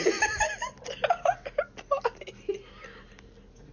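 Young women laughing, loudest in a burst right at the start and breaking into shorter laughs that trail off after about two seconds.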